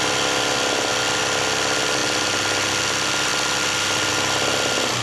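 Sewing machine running fast and steadily, zigzag stitching a satin-stitch leaf in free-motion embroidery; it stops abruptly just before the end.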